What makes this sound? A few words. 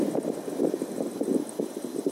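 vehicle horn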